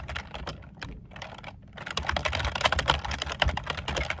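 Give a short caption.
Typing on a computer keyboard.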